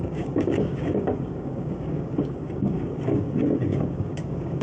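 Fingers smearing butter over a non-stick cookie sheet: irregular soft scrapes and knocks of hand on the pan, about half a dozen, over a steady low hum.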